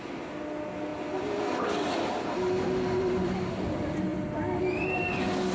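Swinging Viking-ship amusement ride rushing past with a whoosh about 1.5 s in and again near the end, over a steady mechanical hum. A short high rising-and-falling sound comes shortly before the last whoosh.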